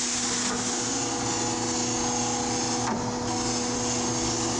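Okamoto surface grinder's wheel regrinding the machine's own table: a steady grinding hiss over the hum of the spindle motor. The hiss is loudest in the first second, then eases, with a brief dip around three seconds in. The wheel is cutting more at the ends of the table than in the middle, a sign the table is not yet ground flat.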